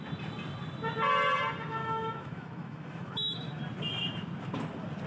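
Street traffic with vehicle horns honking over a steady low rumble of engines. One horn sounds for about a second, two short higher beeps follow, and another horn starts near the end.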